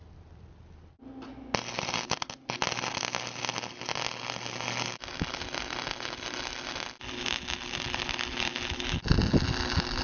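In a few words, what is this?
welder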